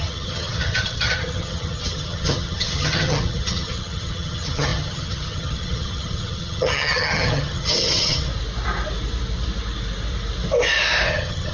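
Handling of a plate-loaded cable pulley and bar: scattered clicks and knocks, then a few longer hissing rushes near the middle and end as the stacked weight plates are lifted for cable curls.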